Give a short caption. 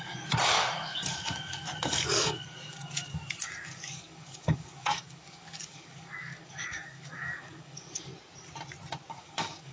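Thick pink slime being kneaded and pinched by hand, giving faint, irregular wet squelches and small crackling pops.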